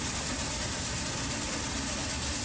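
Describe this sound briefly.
1899 steam fire engine working its pump to drive a hose stream, a steady mechanical running.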